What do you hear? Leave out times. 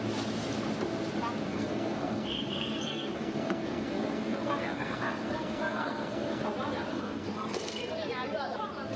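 Beef meatballs deep-frying in a large vat of bubbling oil, a steady sizzle, with people's voices chattering around it.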